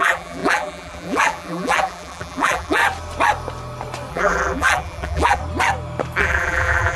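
Small dog barking repeatedly, about a dozen sharp barks. A steady low vehicle engine rumble comes in underneath about halfway through.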